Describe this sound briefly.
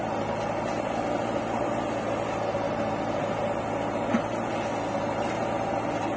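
Diesel engines of a JCB 3DX backhoe loader and a John Deere tractor running steadily, a continuous drone.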